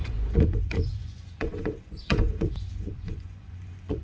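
Irregular clicks and knocks of a JBL Xtreme 1 speaker's plastic housing being handled and pried open, over a low steady hum.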